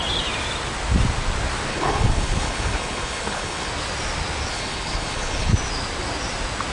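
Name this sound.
birds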